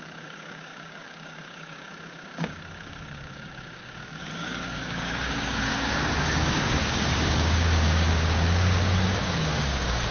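Land Rover Defender Td5 five-cylinder diesel engine pulling through deep mud and water. It grows louder from about four seconds in, with a rushing hiss of tyres churning through muddy water. There is a single sharp click about two and a half seconds in.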